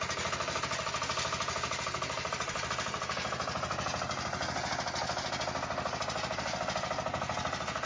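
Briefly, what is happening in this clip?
Walk-behind two-wheel tractor engine running steadily with a fast, even chugging, working under load as it pulls a plough through the soil.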